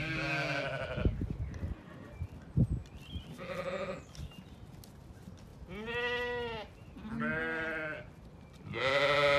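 Zwartbles sheep bleating, five calls in all, each with a wavering pitch. The last, near the end, is the loudest.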